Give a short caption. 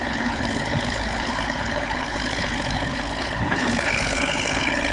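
JCB tracked excavator's diesel engine running steadily.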